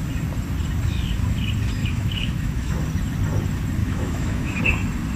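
Young chicken giving a few faint, short peeps, in small clusters, over a low steady background rumble.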